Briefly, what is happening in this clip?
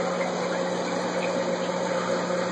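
Aquarium pump running.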